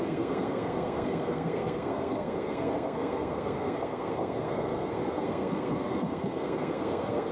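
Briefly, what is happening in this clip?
Container freight train's loaded flat wagons rolling past on the adjacent track, a steady rumble with the clickety-clack of wheels over rail joints. The last vehicle.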